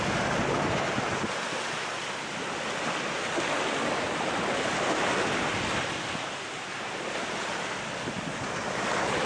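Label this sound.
waves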